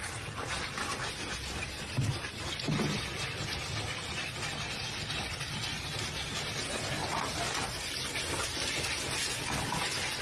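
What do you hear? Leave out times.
Steady rush of floodwater across the floor of a flooded room.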